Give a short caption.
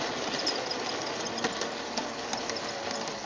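Lionel G-scale Thomas the Tank Engine toy train running on its track: the electric motor and gears whir steadily, with scattered clicks from the wheels on the rails.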